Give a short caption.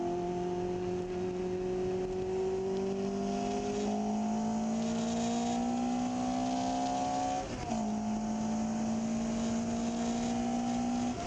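Lotus Elise's four-cylinder engine heard from inside the cabin. Its pitch climbs steadily under acceleration and drops sharply several times at gear changes and lifts off the throttle.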